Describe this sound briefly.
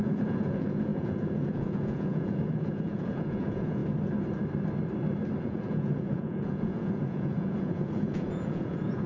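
Steady running noise of a moving vehicle, continuous throughout.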